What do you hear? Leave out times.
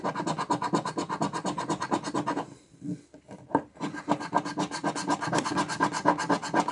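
A metal coin scraping the silver coating off a paper scratch-card ticket in quick back-and-forth strokes, in long runs.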